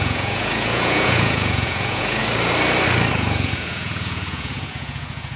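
Yamaha Mio 125 scooter's single-cylinder engine revved with a few throttle blips, then dropping back to a steady idle about three seconds in. It runs smoothly on a newly replaced cam chain tensioner.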